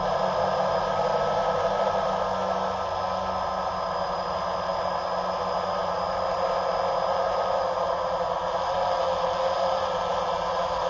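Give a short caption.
Multirotor camera drone's electric motors and propellers heard from its own onboard camera, a steady whir of several tones with small wavers in pitch as it hovers and drifts.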